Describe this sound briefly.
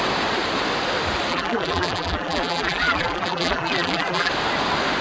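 Ocean surf breaking and washing in around the waders, a steady unbroken rush of water noise.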